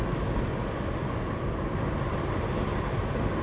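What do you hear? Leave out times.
Steady road noise of a car driving along a tarred road, heard from inside the cabin: an even rumble of tyres and engine.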